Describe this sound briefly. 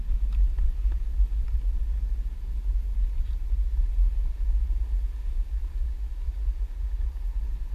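Steady low rumble of a Onewheel XR+ electric board rolling along a bumpy dirt trail, with the ride's wind buffeting the board-rider's camera microphone.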